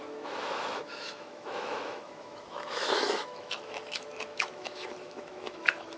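A man eating spicy hot pot at the mouth: three breathy huffs about a second apart over the hot food, the third the loudest, then chewing and a quick run of small sharp clicks from chopsticks and a small bowl.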